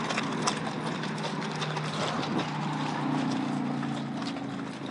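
Horses' hooves clopping on a packed dirt track as the horses walk along, with irregular hoofbeats throughout. A steady low hum runs underneath.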